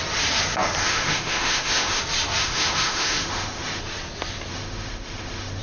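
Scratchy rubbing noise from the phone being handled and moved, with one sharp click about half a second in.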